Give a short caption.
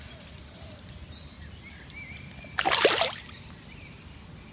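Small splashes and sloshing of shallow pond water as a tench held in a lip grip is lowered in and released.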